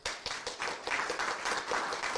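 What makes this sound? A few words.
audience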